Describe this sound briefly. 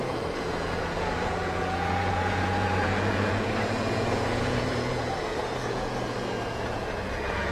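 Large 1800 cc touring motorcycle engine running on the rider's own bike through a series of curves.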